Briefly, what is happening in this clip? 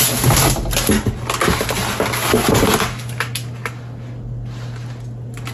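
Rustling, crinkling and tapping as plastic-wrapped food packs are lifted out of a styrofoam box.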